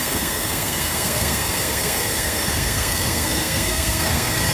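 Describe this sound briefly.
Steady rushing noise of city road traffic.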